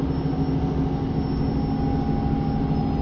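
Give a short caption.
Inside a moving MAN Lion's City (NÜ 323) diesel city bus: the engine runs steadily under a high whine that rises and falls with the bus's speed.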